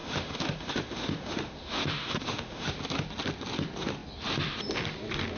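Gloved hands working the folds of a pleated mesh insect screen: crisp rustling and crackling of the pleats with irregular light taps and clicks, a few louder ones.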